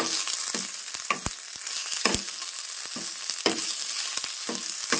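A tadka of dried red chillies and mustard seeds sizzling in hot oil in a small kadai, with a steady frying hiss. A steel spoon scrapes and clinks against the pan about twice a second as the chillies are stirred.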